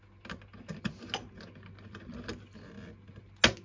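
Key clicking and rattling in a chest freezer's lid lock, a run of small irregular clicks with one louder, sharper click near the end, as the lid is locked.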